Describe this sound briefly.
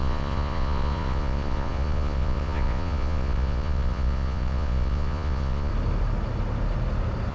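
Steady low rumble of city street traffic.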